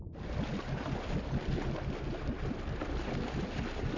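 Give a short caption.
Loud rushing and splashing water as a blue marlin thrashes against the side of a sportfishing boat.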